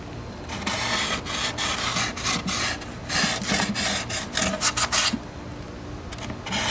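Paint marker tip drawn along a metal ruler over a Styrofoam nose section, making a run of short strokes. The strokes pause near the end, then one more follows.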